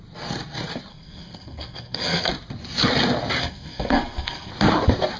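Corrugated cardboard shipping box being opened by hand: tape and flaps pulled, with irregular scraping and rustling of cardboard and two sharp snaps about four and five seconds in.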